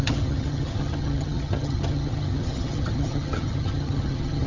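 Steady low drone of an idling diesel engine heard inside a semi truck's sleeper cab, with a few light clicks over it.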